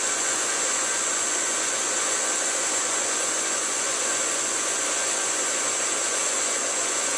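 Bridgeport vertical milling machine running steadily with its cutter spinning, giving an even hum topped by a high whine.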